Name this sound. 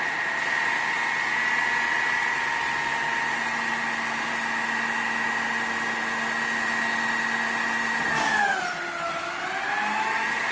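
garbage truck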